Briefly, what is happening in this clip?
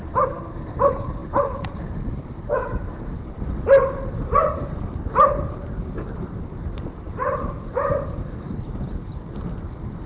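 A dog barking repeatedly, about ten short barks in irregular runs.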